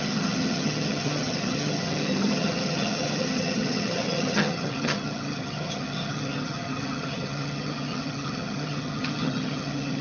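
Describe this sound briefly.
Ceiling-fan coil winding machine running steadily with an even motor hum as it winds copper wire onto a fan stator.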